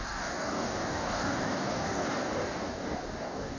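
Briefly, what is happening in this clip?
Sea waves breaking and washing up a shingle beach, a continuous surf wash, with wind buffeting the microphone.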